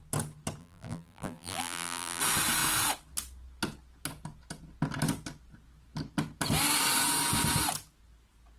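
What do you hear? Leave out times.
Power screwdriver backing screws out of a sheet-metal panel.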